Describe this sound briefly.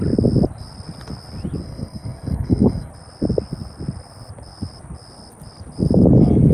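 Wind buffeting the microphone and footsteps in grass as someone walks through a field, in short low rumbles.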